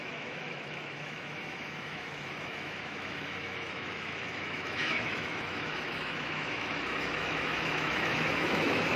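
A farm tractor's engine running steadily as it pulls a loaded trailer. It grows louder as the tractor draws near, with a brief knock about five seconds in.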